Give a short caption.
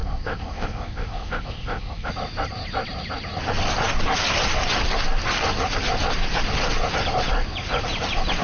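A dog panting fast and steadily right at the microphone, from a camera worn by the dog itself.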